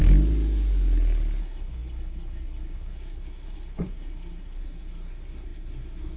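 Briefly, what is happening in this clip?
2012 Honda Civic Si's 2.4-litre four-cylinder engine through its stock exhaust, heard at the tailpipe.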